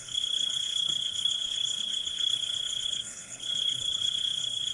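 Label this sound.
cricket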